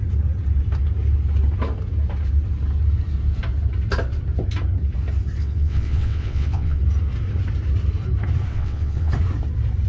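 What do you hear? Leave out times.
Steady low rumble of a passenger train rolling along, heard from inside the carriage, with occasional faint clicks and knocks.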